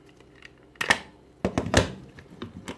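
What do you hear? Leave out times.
Handling noise from an 18 V lithium-ion drill battery pack and its plastic case in gloved hands: scattered small clicks and taps of plastic.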